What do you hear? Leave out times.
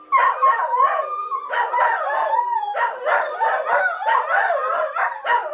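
Two dogs, a husky and a white short-haired dog, howling together in long overlapping howls, their pitches wavering up and down.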